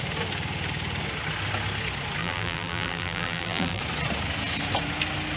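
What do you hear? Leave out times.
A 4×4 jeep's engine running steadily, heard from inside the cab, with irregular knocks and rattles as the jeep jolts over a rough, stony dirt track.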